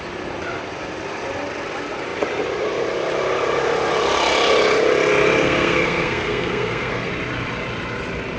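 A motor vehicle passing along the street, its engine rising to a peak about halfway through and then fading away.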